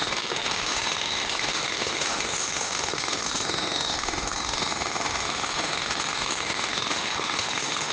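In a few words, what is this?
jackhammer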